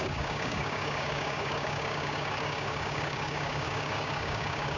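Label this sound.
diesel railcar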